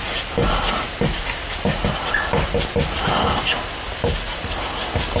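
Marker writing on a whiteboard: faint, scattered short strokes and ticks as the letters are drawn.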